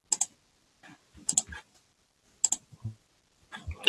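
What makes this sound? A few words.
computer mouse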